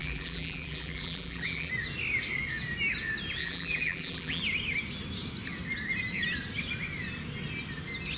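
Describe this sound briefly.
A dense chorus of many birds chirping and whistling, with short calls gliding up and down and overlapping without a break, over a steady low rumble of background noise.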